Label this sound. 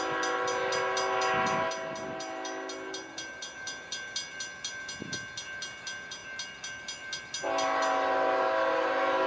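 train horn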